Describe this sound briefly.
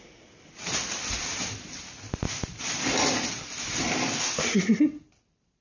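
Crinkly fabric cat tunnel rustling and crackling as cats scramble through it and pounce on it, with paws pattering.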